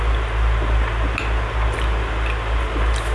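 Close-up chewing and wet mouth sounds of a person eating, with soft squishing of fingers in steamed rice and a few faint clicks, over a steady low hum.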